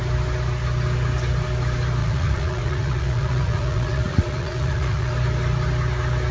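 Heavy construction machinery engine idling steadily: a low hum with a faint steady whine above it that cuts off near the end. A single thump about four seconds in.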